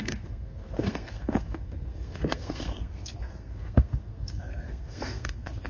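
Digging in garden soil: irregular crunches and scrapes of a tool going into the earth, as planting holes are dug.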